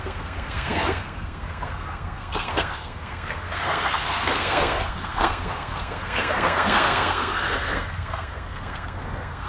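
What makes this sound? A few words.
waves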